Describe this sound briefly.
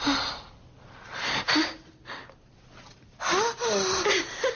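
A person gasping and breathing hard, with several short, sharp breaths.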